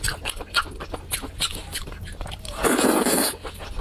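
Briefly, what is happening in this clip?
Close-miked wet chewing and lip-smacking as a person eats soft, sauce-coated skewered food, a steady run of small sticky clicks.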